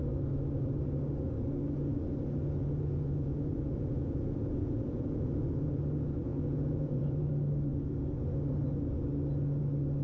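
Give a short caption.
LET L-410's twin turboprop engines and propellers droning steadily in descent, heard inside the cockpit. The low propeller hum swells and fades slightly and irregularly.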